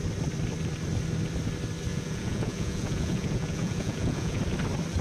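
Outboard motor running steadily at speed: a constant engine hum under wind buffeting the microphone and water rushing in the wake.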